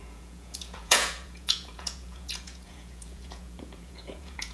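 Close-up mouth sounds of someone tasting food: a handful of short clicks and lip smacks, the loudest about a second in, over a low steady hum.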